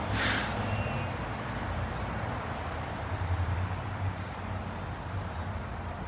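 Outdoor backyard ambience: a steady low rumble of road traffic, with a short harsh bird call about half a second in and a few faint bird chirps. A thin high-pitched buzz comes and goes.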